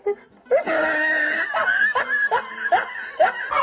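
A person laughing hard in a run of repeated bursts. Near the end a dog barks.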